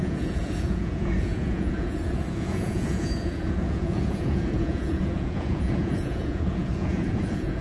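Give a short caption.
Freight train of rail tank cars rolling past close by: a steady rumble of steel wheels on the rails, with clicking over the joints and high wheel squeal coming and going.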